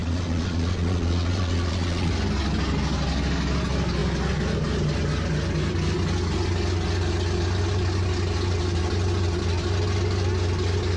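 Cammed V8 of a Chevrolet Silverado pickup idling steadily.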